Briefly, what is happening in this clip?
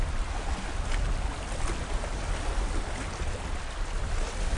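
Sea surf washing against shore rocks, a steady rushing noise.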